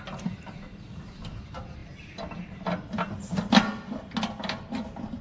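Irregular metallic clicks and knocks as hands work inside a steel motorcycle top box, fitting it to its mount, with one louder knock a little before four seconds in.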